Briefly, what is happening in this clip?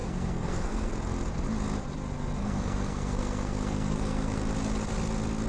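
Motorcycle engine running at a steady road speed.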